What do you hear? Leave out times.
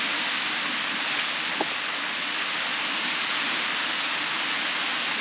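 Steady hiss of small waves breaking and washing over a shallow sandy beach.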